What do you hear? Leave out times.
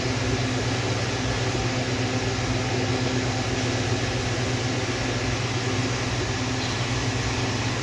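Steady low electrical hum with a constant hiss, the background drone of aquarium pumps and filtration running.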